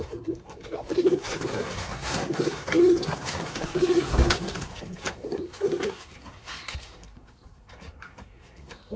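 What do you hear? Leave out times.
Several domestic pigeons cooing in repeated bouts.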